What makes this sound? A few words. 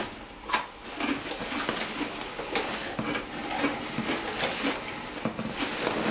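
rustling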